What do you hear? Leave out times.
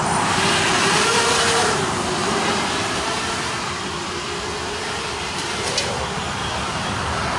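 Mini FPV racing quadcopter flying low through trees, its motors and propellers giving a steady buzz whose pitch wavers up and down with the throttle.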